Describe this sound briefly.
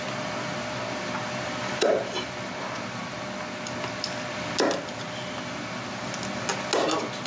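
Kitchen knife cutting through snow crab leg shell and striking a wooden cutting board.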